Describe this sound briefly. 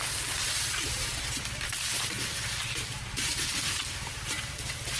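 Cane knives chopping standing sugarcane by hand: irregular sharp cracks as the blades strike the stalks, among rustling of dry cane leaves.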